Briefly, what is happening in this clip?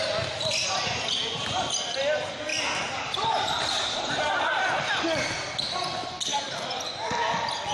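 Basketball game sounds in a gym with a hardwood floor: many short sneaker squeaks, the ball bouncing and players shouting, all echoing in the large hall.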